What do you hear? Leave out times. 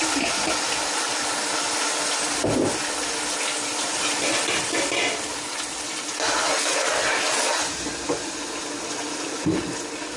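Vegetables sizzling in a pot while tomato sauce is stirred in with a metal spoon, the spoon knocking and scraping against the pot now and then.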